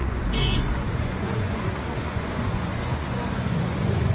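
City street traffic: cars passing with a steady low rumble, a brief high-pitched squeal about half a second in, and the rumble growing louder near the end as a vehicle passes close.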